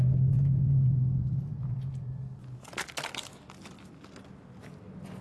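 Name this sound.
drone and footsteps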